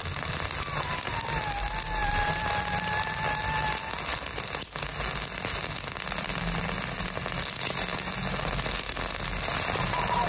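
Raw chicken wing sizzling and crackling steadily under a red-hot iron ball pressed into it, as the meat's juices boil against the glowing metal. A faint thin whistle rises out of the crackle now and then.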